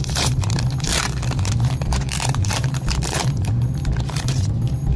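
Foil Pokémon booster pack wrapper crinkling and tearing open in several short bursts, with the cards then pulled out of it.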